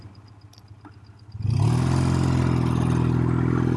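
Motorcycle engine and wind rush heard from the rider's helmet while riding. Quiet at first, then about one and a half seconds in a steady engine note with loud wind noise comes in suddenly and holds.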